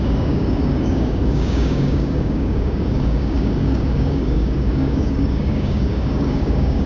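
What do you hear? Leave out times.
Steady, loud low rumble of an underground metro station's background noise.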